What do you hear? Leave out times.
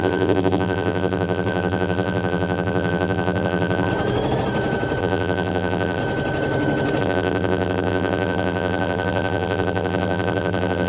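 Baby Lock embroidery machine stitching a placement line: a few light clicks.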